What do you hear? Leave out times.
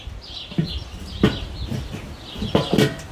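Small birds chirping in the background, with scattered sharp metal clanks and knocks of grill parts being handled on a Weber kettle grill: the cooking grate and lid being set in place.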